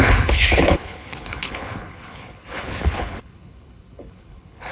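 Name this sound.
bedding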